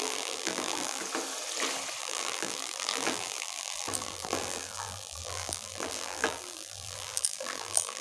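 A spatula stirring and scraping vegetable masala around a pot, with many small irregular scrapes and knocks over a soft sizzle of the vegetables frying in oil.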